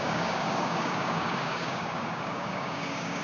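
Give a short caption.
Steady vehicle and traffic noise: a low engine hum under an even haze of road noise.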